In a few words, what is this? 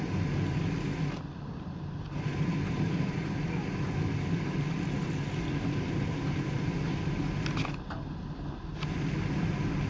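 background rumble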